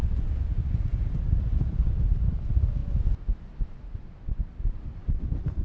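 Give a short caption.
Strong wind buffeting the microphone.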